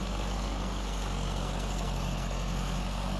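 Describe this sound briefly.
Lamborghini 874-90T tractor's diesel engine running steadily under load as it pulls a plough through wet, muddy soil.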